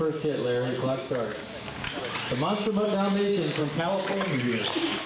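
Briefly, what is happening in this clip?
Electric motor and gearing of an R/C monster truck whining as it revs up and down while it drives and jumps on a concrete floor.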